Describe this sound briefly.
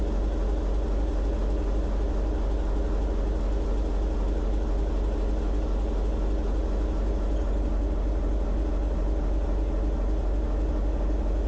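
Diesel engine of a TEM2 shunting locomotive running steadily under heavy load, heard inside the cab: a load test into a water rheostat at the fifth controller position, with the engine being run in after a major overhaul.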